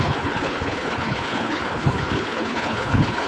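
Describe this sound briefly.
Steady background hiss with irregular low rumbling bumps, while thick cake batter is poured from a plastic bowl into a paper-lined cake tin and scraped out with a spoon.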